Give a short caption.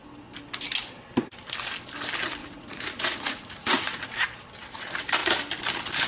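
Handling noise from a car headlamp and its plastic shroud being turned over in the hands.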